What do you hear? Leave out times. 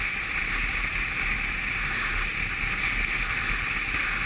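Wind rushing over the camera on a moving adventure motorcycle, with engine and tyre noise from the bike underneath, as it rides a wet dirt road.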